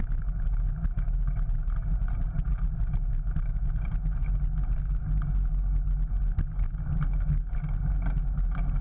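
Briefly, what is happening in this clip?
Steady low rumble of wind and tyre noise as a bicycle rolls along brick paving, heard through a GoPro camera's microphone.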